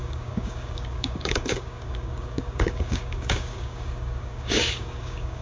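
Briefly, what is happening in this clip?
Computer keyboard keystrokes.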